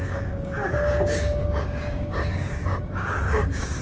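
Ragged, distressed gasping and sobbing breaths, several in a row, over a low steady rumble. A thin held tone sounds for the first couple of seconds.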